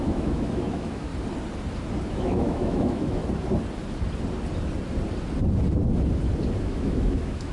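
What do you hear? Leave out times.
Steady rain falling.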